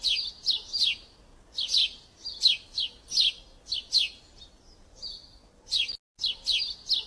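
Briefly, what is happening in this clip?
Small birds chirping in quick, high, repeated calls.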